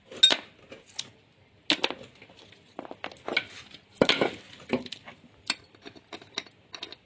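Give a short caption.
Electric angle grinder with a cutting disc cutting through metal.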